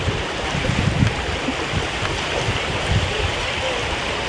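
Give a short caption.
Shallow sea water washing at the shoreline, a steady rushing wash.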